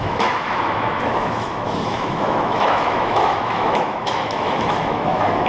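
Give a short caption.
Ice hockey play on a rink: skate blades scraping the ice and sticks and puck clacking, many short sharp knocks over a steady hiss.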